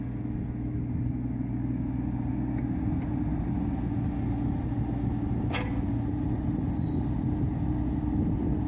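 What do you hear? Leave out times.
Hitachi ZX16 mini excavator's diesel engine running steadily while the machine slews its boom from side to side.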